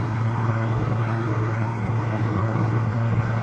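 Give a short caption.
Car AM radio hissing with static, with a few faint crackles that come from lightning. The car's low steady drive drone sits under it.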